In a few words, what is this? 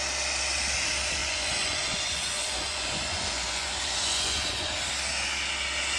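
tree trimmer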